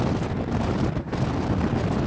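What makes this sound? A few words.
wind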